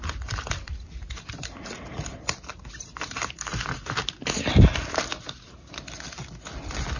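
A stack of trading cards in plastic sleeves being handled and squared up: soft plastic rustling and crinkling as the cards slide against each other, with one dull knock about four and a half seconds in.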